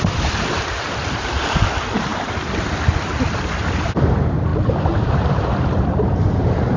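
Small waves washing onto a sandy shore, with wind on the microphone, making a steady hiss. A single sharp click comes shortly after the start, and about four seconds in the high hiss drops away suddenly, leaving a lower wind rumble.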